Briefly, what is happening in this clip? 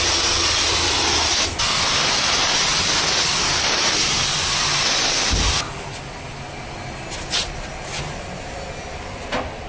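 Compressed-air spray gun hissing as it sprays paint onto a car body, in two long passes with a quieter gap between them.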